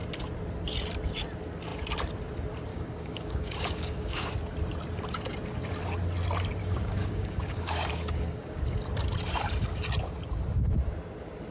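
Small hand rake scraping and dragging wet leaves and muck at a clogged storm drain, in short irregular strokes, with water sloshing and trickling into the drain. A heavy low thump comes near the end.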